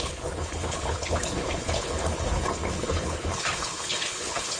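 Panko-breaded ground-chicken patties deep-frying in a pan of hot oil: steady sizzling with fine crackles.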